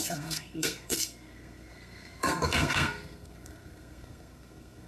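Metal tongs clinking against a stainless steel colander: a few sharp clinks in the first second, then a quick run of loud ringing clanks about two and a half seconds in, as cooked ground beef is knocked out of the colander.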